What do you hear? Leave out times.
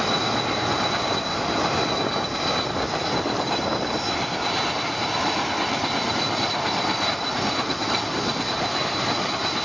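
Mi-8 helicopter running on the ground, its twin turboshaft engines and main rotor turning. The sound is a steady high turbine whine over a constant rush of engine and rotor noise.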